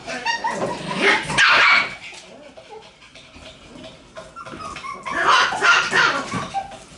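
Shiba Inu puppies barking and yapping in play, in two loud bouts, about half a second in and again about five seconds in, with quieter scuffling between.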